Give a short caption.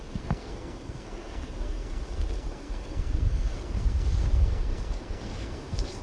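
Wind buffeting the microphone outdoors, a low rumble that swells and eases, with a few faint ticks.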